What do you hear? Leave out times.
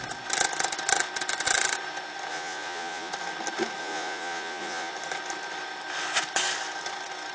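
A hand tool scraping the coating off a tablet's printed circuit board to bare the copper.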